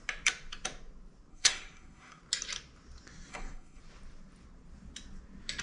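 Irregular light metal clicks and taps as an Allen key is fitted into and turned in the top bolt of a GT quill stem, tightening the bolt that draws up both stem shims. The loudest click comes a little before two seconds in.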